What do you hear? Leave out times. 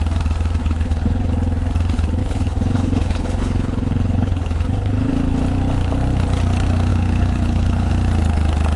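Yamaha Serow 250 motorcycle's air-cooled single-cylinder four-stroke engine running steadily under way on a gravel forest road, with small changes of throttle.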